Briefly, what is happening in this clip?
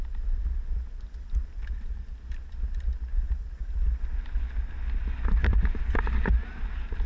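Mountain bike descending a dirt singletrack: a steady low wind rumble on the bike-mounted camera's microphone, with tyre noise and frequent sharp knocks and rattles as the bike goes over roots and rocks.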